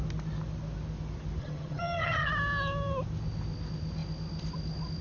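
A domestic cat meowing once, about two seconds in: a single call of just over a second that falls slightly in pitch at the end.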